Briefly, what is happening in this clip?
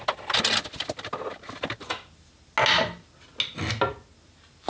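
Knocks and clicks of hand work on a homemade wooden bandsaw as it is taken apart.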